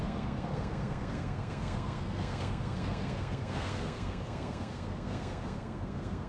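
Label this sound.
wind and surf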